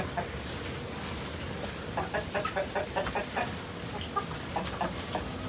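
Chickens clucking softly: a quick run of about nine short clucks a couple of seconds in, then a few scattered softer clucks.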